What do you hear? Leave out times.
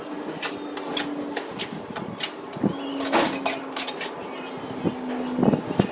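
Steel tiling trowel scraping and clinking against ceramic tile and cement mortar in scattered light clicks.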